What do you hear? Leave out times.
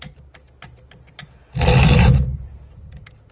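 Steel saw file rasping across the teeth of a 10-point-per-inch Disston hand saw, one tooth gullet at a time during sharpening.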